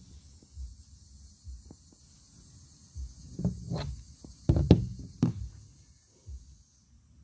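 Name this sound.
pistol handling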